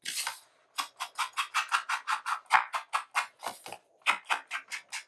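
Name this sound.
ink blending tool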